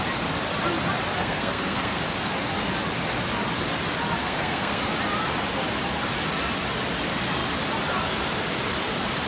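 Steady rush of Looking Glass Falls, a waterfall pouring over a rock ledge into its pool, an even roar of water.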